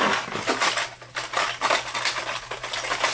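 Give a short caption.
Packaged fishing lures clattering and rustling as a handful is gathered by hand out of a cardboard box: a dense, uneven run of clicks and knocks.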